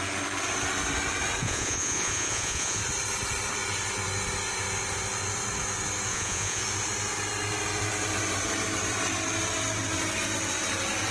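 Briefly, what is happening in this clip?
Propellers of a large multirotor spraying drone humming in flight, a steady layered buzz of rotor tones.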